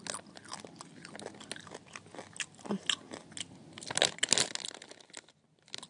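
A person crunching and chewing spicy chips at the mouth, a run of irregular crisp crunches.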